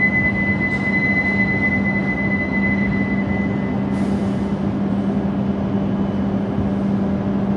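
Departing E7 series shinkansen at a station platform: a steady high tone for about three and a half seconds, then a short hiss of air about three and a half seconds in, over the steady low hum of the train.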